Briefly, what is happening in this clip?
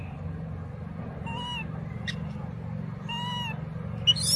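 Infant macaque crying.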